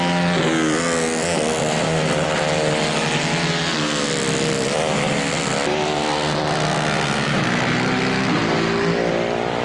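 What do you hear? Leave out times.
Several racing kart engines running together, each note rising under acceleration and falling off, so the pitch keeps swelling and dropping as the karts pass.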